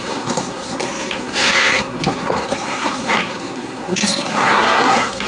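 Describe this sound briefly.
A man breathing hard through a set of cable tricep pushdowns.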